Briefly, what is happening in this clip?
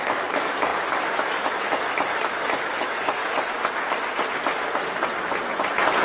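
Applause from a large audience.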